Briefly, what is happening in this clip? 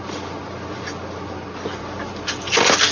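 Cardboard shipping box being pulled and torn open by hand.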